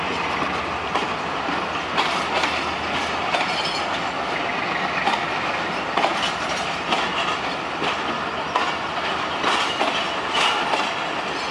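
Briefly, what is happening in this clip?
Passenger train pulling out, its ZCU-30 diesel locomotive running under power with a low steady hum, and the coaches' wheels clattering over the rail joints.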